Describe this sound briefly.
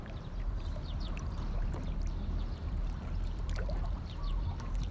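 A crowded school of fish churning and slapping at the water surface, with many scattered sharp splashes and slurps over a steady low rumble.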